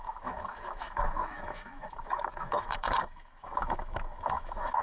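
Water splashing and sloshing around a landing net as a hooked landlocked salmon is scooped up and lifted out of the lake, with several sharp knocks of the net and its handle.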